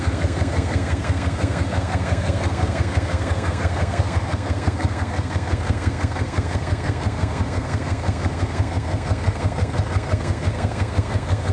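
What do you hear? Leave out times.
Pipe organ wind regulator on 20-inch wind pressure, feeding the pedal 32' Contra Tibia Clausa, 12 4/5' Tierce and 16' Trumpet, shaking under the tremolo. The wind throbs loudly in a rapid, even, low-pitched pulse that does not change.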